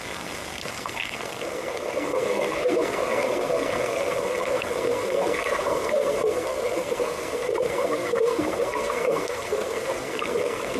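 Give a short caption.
Underwater ambience picked up through a camera's housing while snorkelling: a steady watery rushing with scattered small clicks.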